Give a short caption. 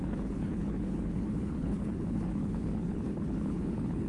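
Loud, steady jet engine noise and runway rumble heard from inside the cabin of a Ryanair Boeing 737 decelerating on the runway after touchdown, ground spoilers up and engines in reverse thrust.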